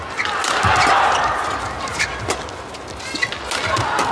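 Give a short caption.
Badminton doubles rally.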